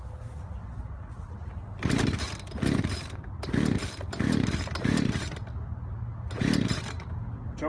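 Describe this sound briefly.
Two-stroke gas chainsaw being pull-started: about six quick pulls on the recoil starter, each a short loud rasp, without the engine catching, a saw they suspect is flooded.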